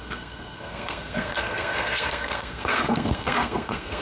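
Light taps, clicks and rustles of tarot cards being handled and set down on the table, sparse at first and busier near the end.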